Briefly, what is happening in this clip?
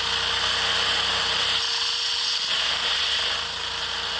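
A one-cylinder LEGO vacuum engine running on suction: its plastic parts clatter rapidly over a steady hiss of drawn air. The clatter stops and picks up again several times.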